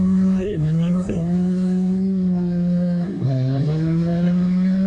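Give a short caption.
Two-stroke chainsaw cutting wood, running at high revs. Its engine note drops sharply and climbs back several times.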